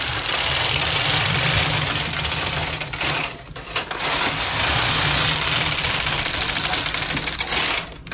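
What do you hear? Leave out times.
A domestic knitting machine's carriage, coupled to the ribber, is pushed slowly back and forth across the needle beds, knitting tuck stitch from a punch card.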